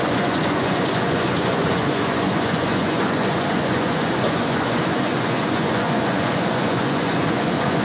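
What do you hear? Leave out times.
KBA 104 eight-colour sheetfed offset printing press running, a loud, steady mechanical noise that does not let up.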